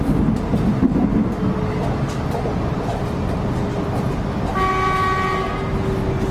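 Running noise inside an X'trapolis 100 electric multiple unit carriage as it travels along the track. About four and a half seconds in, a steady tone of several notes starts suddenly and holds.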